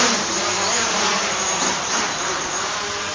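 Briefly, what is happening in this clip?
Small quadcopter drone hovering and flying, its propellers buzzing in several tones whose pitch rises and falls as it manoeuvres.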